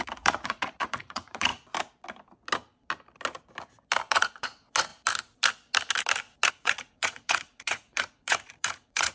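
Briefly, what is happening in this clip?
Plastic makeup tubes and lip-gloss bottles clicking and tapping against clear acrylic drawer-organizer bins as they are set in one by one.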